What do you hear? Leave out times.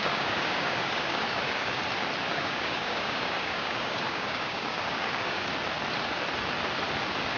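Fairly heavy rain falling steadily.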